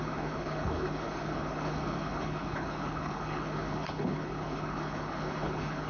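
Steady background hum with a constant low tone, broken by one sharp click about three and a half seconds in and a few faint soft knocks.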